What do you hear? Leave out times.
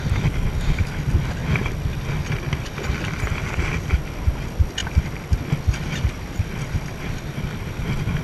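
Wind buffeting the microphone in uneven gusts, over a hiss of water washing against the rocks, with scattered light clicks.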